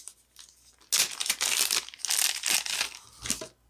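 Clear plastic packaging bag crinkling in irregular bursts as it is handled and pulled open, starting about a second in and lasting roughly two and a half seconds.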